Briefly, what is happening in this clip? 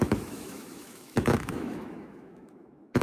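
Fireworks going off overhead.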